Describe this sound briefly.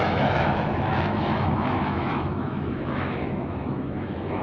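An aircraft engine flying past.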